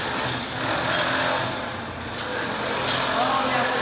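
A bungee trampoline in use: the mat thumps twice, about two seconds apart, as the jumper lands and rebounds. Under it runs a steady low hum with echoing hall noise, and a voice is heard briefly near the end.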